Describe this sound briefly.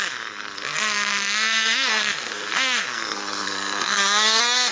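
Nitro engine of an OFNA Ultra LX Comp RC buggy revving up and down over and over as the car is driven, its pitch rising and falling with the throttle.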